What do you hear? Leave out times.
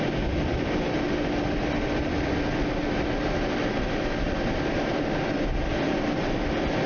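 Cummins ISX diesel of a Kenworth T800 crane truck running steadily while the Altec crane's hydraulics work the boom and hoist line: a constant drone with a steady hum that never changes pitch.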